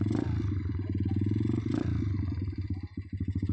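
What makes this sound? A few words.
motorcycle engine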